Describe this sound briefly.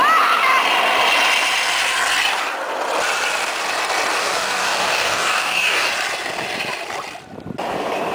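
Steel ball-bearing wheels of wooden carrinhos de rolemã rolling fast down a paved road, a loud, steady grinding rattle.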